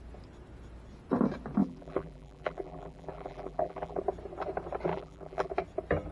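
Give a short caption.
A screwdriver working a terminal screw on a ground bus bar inside a plastic electrical enclosure: repeated small clicks and scraping of metal on metal, with the rustle of wires being handled.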